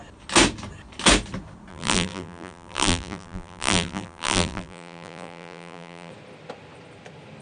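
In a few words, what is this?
nail gun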